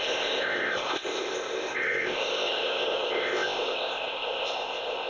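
Three short warbling data bursts of an Emergency Alert System end-of-message code, about 1.3 seconds apart, played through a weather radio's speaker over steady static hiss. The bursts signal that the flood watch broadcast has ended.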